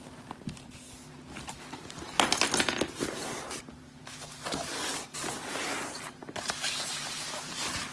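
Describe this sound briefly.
Cotton diaper bag being handled.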